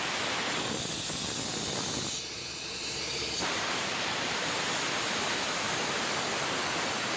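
Compressed air hissing hard out of a hose fitting on an air-compressor receiver tank. The hiss changes in tone for a couple of seconds near the start, then holds steady and cuts off suddenly at the end.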